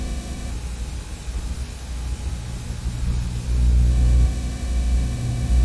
television tv on off CRT buzz close
recorded with Sony PCM-D50, Tascam DAP1 DAT with AT835 stereo mic, or Zoom H2